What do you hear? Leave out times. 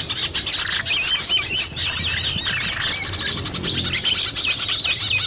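Bird-lure recording for forest birds: a dense chorus of many small birds chirping and trilling rapidly and without pause.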